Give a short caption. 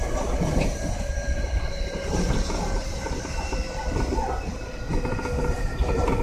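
Keio 1000 series electric train running: its VVVF inverter and traction motors whine in several tones that fall slowly in pitch as the train slows, over wheel and rail noise.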